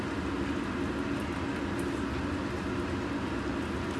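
Steady low background hum of a small room, even throughout, with one faint tick about two seconds in.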